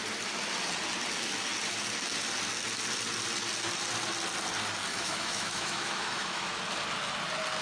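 Model train running on its layout track: a steady whirring noise from the locomotive's motor and wheels on the rails.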